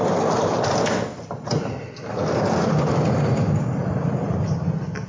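Sliding lecture-hall blackboard panels moved along their rails, with a rolling, grinding sound in two long pushes: one of about a second and a half, then after a short pause one of about three seconds.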